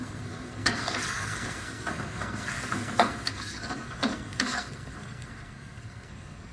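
Metal spatula stirring sliced onion and spice paste in hot olive oil in a wok, scraping over a light sizzle with a handful of sharp clinks against the pan between about a half and four and a half seconds in.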